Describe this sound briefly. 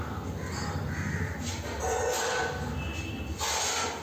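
Budgerigars giving short, harsh squawking calls, about five spread unevenly.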